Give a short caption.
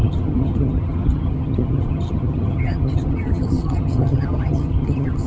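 Steady road noise inside a moving car: a low, continuous rumble of engine and tyres on the road.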